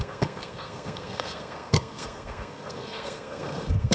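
Light clicks and taps of metal parts being handled as a broken piece is nudged into line in a locking C-clamp on a gear casting, with a sharper click about two seconds in and another near the end.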